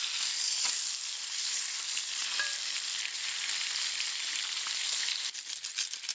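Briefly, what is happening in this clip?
Steak sizzling steadily in a frying pan over campfire embers.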